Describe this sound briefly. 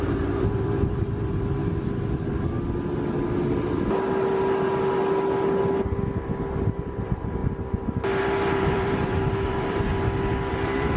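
Bass boat's outboard motor running at speed, with wind and rushing water.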